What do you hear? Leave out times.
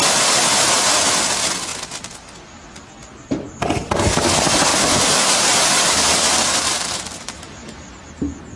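Tai Pan Barracuda 77-shot firework cake firing.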